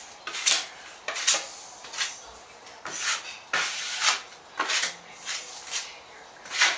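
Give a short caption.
Dried plaster patch on a ceiling being sanded by hand with abrasive paper.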